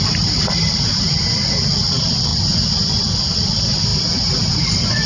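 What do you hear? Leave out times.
Forest ambience: a steady, high insect drone over a low rumble.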